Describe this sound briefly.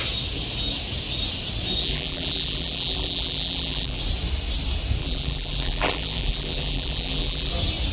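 Bowstrings of traditional Korean bows snapping as arrows are loosed: three sharp cracks.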